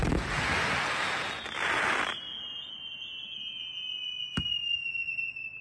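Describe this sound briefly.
Firework cake firing.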